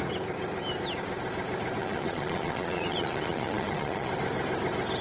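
The small motor of a model tractor runs steadily, driving a miniature water pump. Faint bird chirps sound a few times over it.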